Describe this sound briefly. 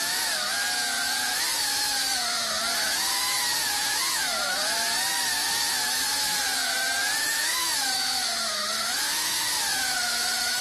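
FPV drone's brushless motors and propellers whining loudly, the pitch wavering up and down constantly as the throttle changes in fast flight, recorded close up by the camera on the airframe.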